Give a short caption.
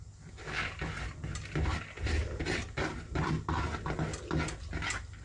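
Soaked chana dal and black urad dal sliding and tipped from a plastic bowl into a pressure cooker: a faint, irregular patter of small ticks and scrapes.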